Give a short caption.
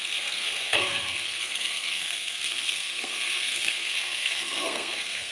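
Small onions and tomato frying in oil in a steel kadai: a steady sizzle, with a spoon clinking and scraping against the pan now and then as they are stirred.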